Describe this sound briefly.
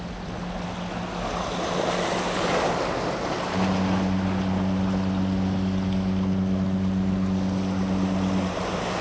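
Surf washing over the jetty's rocks, swelling and falling back several times.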